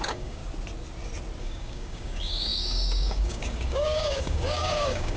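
A dove cooing twice, two short arched notes near the end, after a brief high whistling call that rises and then holds. A few light clicks come earlier from hands working on a bicycle rim-brake pad.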